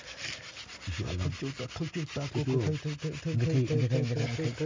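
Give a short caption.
Fire-making hand drill: a wooden spindle spun back and forth between the palms into a wooden hearth board, wood rasping on wood in quick rubbing strokes.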